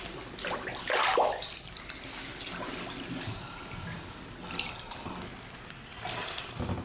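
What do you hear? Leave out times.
Bathwater splashing and dripping in irregular bursts as a hand moves through a filled tub and over soaked clothing.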